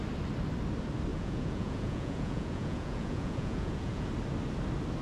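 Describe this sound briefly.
Fast-flowing river water rushing through a gorge, a loud, steady, even noise.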